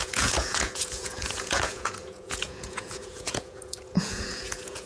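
Oracle cards being handled and laid down on a card spread: scattered light clicks and brief rustles of card stock. A faint steady hum runs underneath.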